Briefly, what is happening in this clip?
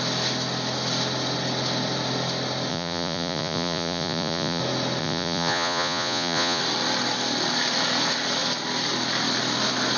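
Tow-behind wood chipper running at full speed, its engine note steady.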